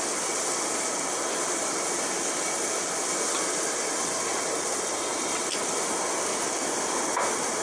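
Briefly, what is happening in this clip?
Steady sizzling hiss from food cooking inside a closed kamado charcoal grill.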